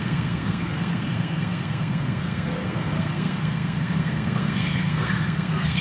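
Steady low hum of a distant engine, with a few faint high chirps in the last couple of seconds.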